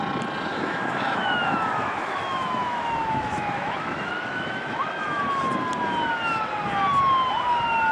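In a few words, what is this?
fire truck siren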